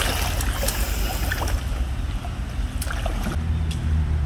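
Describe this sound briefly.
Water splashing and lapping as a person hand-paddles an inflatable pool float, over a steady low rumble.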